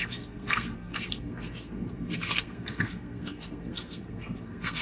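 Paper banknotes being counted by hand: a run of crisp, irregular flicks and rustles as the bills are leafed through one by one.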